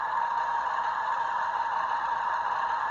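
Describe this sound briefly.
Simulated diesel engine sound of a Märklin 38440 HO-scale Union Pacific GE ES44AC model locomotive, played through its small onboard sound-decoder speaker. The engine sound is steady and tinny.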